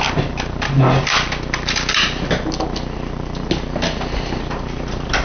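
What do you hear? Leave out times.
Sharp plastic clicks and clacks of toy pistols being handled, their slides pulled back by hand.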